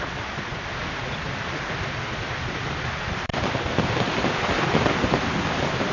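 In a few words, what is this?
rain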